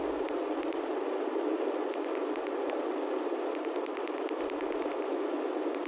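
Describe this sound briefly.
Steady road and engine noise inside a moving car's cabin, an even rushing hiss with scattered faint clicks.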